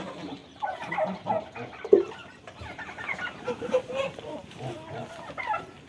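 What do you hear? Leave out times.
Puppies lapping and slurping food from a metal bowl.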